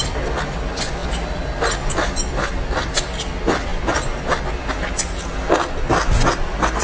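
Close-miked eating: chewing a mouthful of filled pastry, with irregular wet clicks and crackles from the mouth, and the chopsticks clinking and scraping on a ceramic dish. A steady low hum runs underneath.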